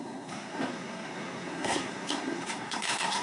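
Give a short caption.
Sharp clicks and knocks of a knife cutting into a crab's hard shell on a cutting board.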